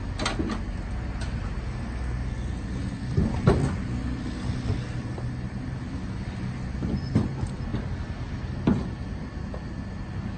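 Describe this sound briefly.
Split green hickory firewood knocking as pieces are handled and stacked.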